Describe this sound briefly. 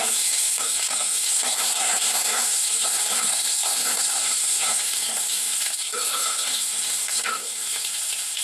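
Crushed garlic and bay leaves sizzling in hot oil in a metal pot, stirred with a steel spoon that clicks and scrapes against the pot.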